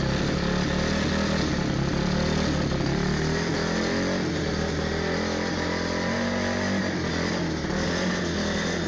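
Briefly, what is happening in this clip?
125cc pit bike engine clamped in a bench vise for a test run, running loud, its revs rising and falling again and again.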